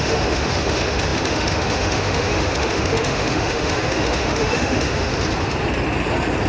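Coach bus running close by, a steady rumble and hiss with no break.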